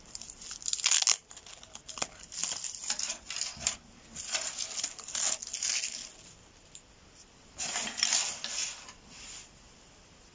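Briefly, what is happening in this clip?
Cordura nylon knife sheath and its webbing straps being handled and the knife drawn from it: rasping, tearing fabric noises in several short spells.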